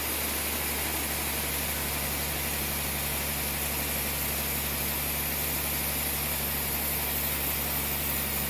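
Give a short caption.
Large band sawmill running with a steady machine hum.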